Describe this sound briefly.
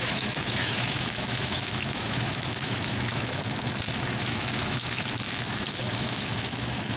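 Chicken drumsticks deep-frying in hot oil: a steady sizzle with scattered crackles and pops.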